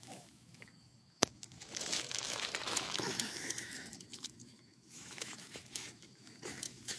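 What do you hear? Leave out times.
Rustling and crinkling.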